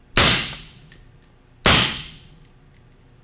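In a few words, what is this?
suppressed rifle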